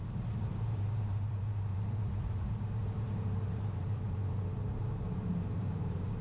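Cabin noise of a 360 bhp VW Golf R Mk6 cruising: a steady, loud low drone from its turbocharged four-cylinder engine, with road and tyre rumble underneath.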